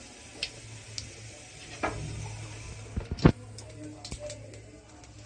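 A metal spoon knocks and scrapes in a pressure cooker while cumin seeds are stirred in hot mustard oil, with scattered sharp crackles from the seeds as they pop. The loudest knock comes about three seconds in, over a low steady hum.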